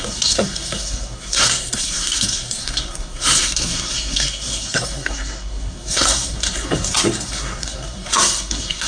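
Hands squeezing and stretching slime in a bowl: wet squishing with irregular sharp pops and clicks, a few of them louder, near the start and in the last three seconds.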